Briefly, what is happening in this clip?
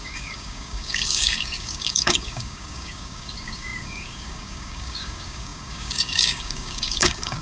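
A bamboo shishi-odoshi cycling: water splashes out of the tipping bamboo tube, and the tube knocks back down with a sharp hollow clack.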